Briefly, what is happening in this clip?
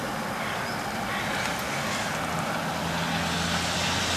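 Passing motor-vehicle traffic: a low engine hum.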